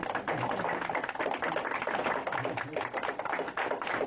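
Audience applauding: a dense, irregular patter of many hands clapping.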